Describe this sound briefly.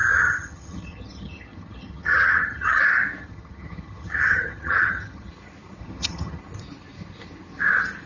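Crows cawing: short calls in groups of two or three, about nine caws in all, with pauses between the groups.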